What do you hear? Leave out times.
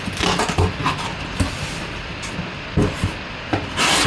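Cardboard shipping box being handled and opened: scattered scrapes, rustles and knocks of the cardboard flaps and packing tape.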